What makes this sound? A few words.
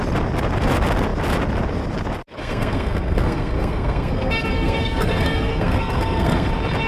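train horn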